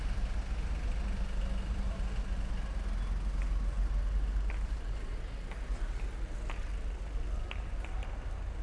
Ramblas, Barcelona, Spain - walk the sreets
walking the streets of barcelona, near Raval. recorder: Zoom H4n, church audio binaurals mics (omni capsules), attached in each side of a pair of headphones.